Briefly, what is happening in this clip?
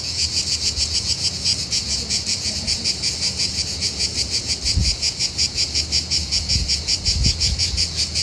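Crickets chirping in a steady, rapid, even pulse, with a faint low hum underneath.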